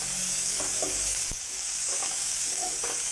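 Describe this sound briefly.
Chopped onions sizzling in hot oil in a nonstick pan on a low flame, sautéing toward golden brown, while a wooden spatula stirs and scrapes them in irregular strokes.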